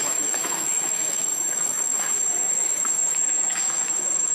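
Forest insects keeping up a steady, high-pitched shrill, with a few faint rustles and ticks now and then.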